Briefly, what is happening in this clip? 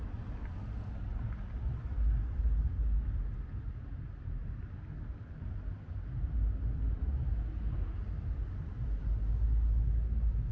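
City street ambience dominated by a heavy, uneven low rumble.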